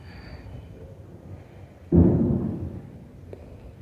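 A single dull thump about two seconds in, dying away over most of a second, as a knife is pressed down through a soft block of cornflour halwa onto a plate; a faint tick follows about a second later.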